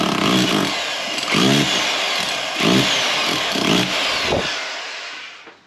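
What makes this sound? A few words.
hammer drill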